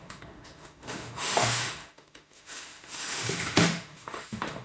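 A cardboard shipping box being opened by hand: cardboard and packaging scraping and rustling in a few short stretches, with one sharp tap about four seconds in.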